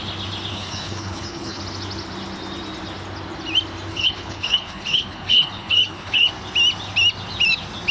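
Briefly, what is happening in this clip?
A lone gosling peeping.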